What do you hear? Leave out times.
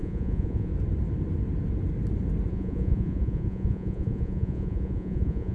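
Steady low cabin roar of an Airbus A320 on approach, engine and airflow noise heard inside the passenger cabin, with a faint steady hum running through it.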